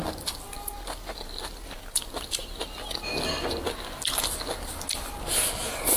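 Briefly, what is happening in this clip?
Close-miked eating of stir-fried shredded potato and fried squid with chili: wet chewing and biting with many small mouth clicks, and a few longer sucking sounds as strands are drawn into the mouth.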